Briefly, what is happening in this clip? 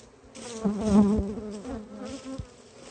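Italian honeybees buzzing around a crowded hive.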